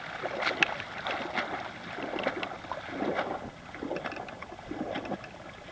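Pond water splashing and sloshing irregularly as a horse wades and paws at it with a front leg.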